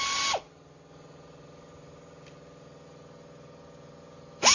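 Pneumatic air ratchet spinning out an A/C compressor mounting bolt, a high whine over air hiss that winds down and stops about half a second in. A brief second burst near the end rises and falls in pitch, with a faint steady hum between the two.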